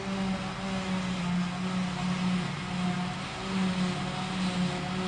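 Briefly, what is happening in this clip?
Claas Jaguar self-propelled forage harvester running steadily while chopping grass and blowing it out of its spout into an articulated truck's trailer driving alongside, the truck's engine mixed in. A constant machine drone with a steady low hum.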